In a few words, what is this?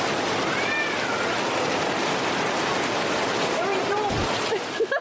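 rain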